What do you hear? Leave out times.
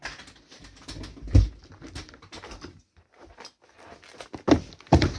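Hard plastic cups clattering as they are handled and set down on a wooden floor.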